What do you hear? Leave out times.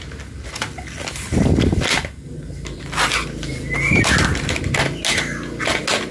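Cardboard boxes of pencils being handled and laid on a table: a run of sharp clicks and knocks mixed with duller sliding thuds.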